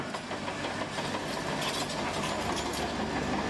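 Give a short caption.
Komatsu D61PXi-23 crawler bulldozer working on gravel: its diesel engine runs steadily, with the pitch shifting now and then, while the steel tracks clatter and squeak continuously.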